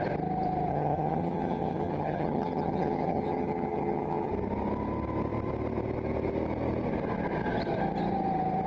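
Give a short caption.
Go-kart engine heard onboard while lapping.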